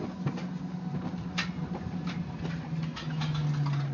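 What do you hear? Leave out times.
Mountain coaster cart running down its tubular steel rails.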